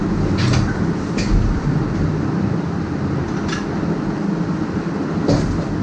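A steady low rumble with a hum, and a few light clicks and knocks of clothes hangers being hung on a curtain rail; the sharpest knock comes about five and a half seconds in.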